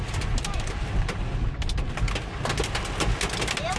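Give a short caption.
Hail pelting a car's roof and windshield, heard from inside the cabin: a dense, unbroken clatter of hard hits over a steady low rumble.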